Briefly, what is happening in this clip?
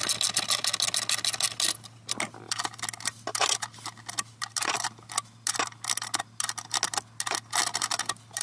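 Hand socket ratchet clicking as it tightens screws: several runs of fast, even clicks with scattered single clicks between.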